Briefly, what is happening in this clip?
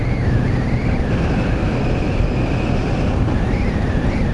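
Electric motor and propeller of an Art-Tech Diamond 2500 radio-controlled glider running, picked up by a camera on the plane, with a steady low hum and a higher whine that wavers in pitch over a rush of wind.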